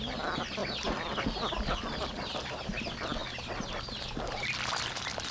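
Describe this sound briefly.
A flock of ducklings peeping nonstop, many short high calls overlapping one another.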